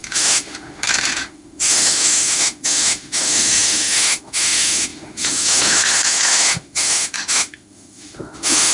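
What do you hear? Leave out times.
Aerosol spray-paint can hissing as black paint is sprayed: a run of short bursts.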